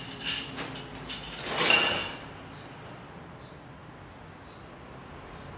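Metal hand tools clinking and rattling off-camera, several sharp clinks followed by a louder rattle about one and a half seconds in, as sockets are sorted through. Then it goes quiet apart from a faint steady high tone.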